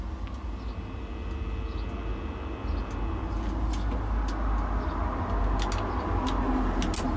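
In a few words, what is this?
payphone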